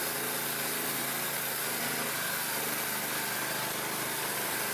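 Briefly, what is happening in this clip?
All-terrain vehicle's engine running steadily as it drives along a snowy track, heard from inside the cab.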